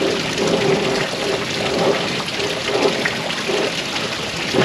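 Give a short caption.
Steady wash of splashing water, with a knife scraping curls off a wooden feather stick in repeated strokes.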